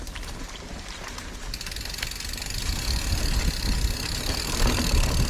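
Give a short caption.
Mountain bike rolling down a stony trail: tyre noise and short knocks from the bike, with wind rumbling on the microphone.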